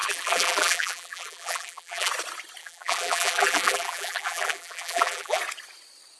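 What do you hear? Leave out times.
Water splashing and trickling in irregular bursts.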